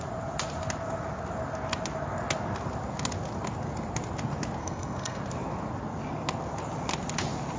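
Small twig bundle fire of damp sticks crackling, with irregular sharp pops and snaps, one louder pop near the end. The wood is wet from lying on the ground, which is why it smokes heavily.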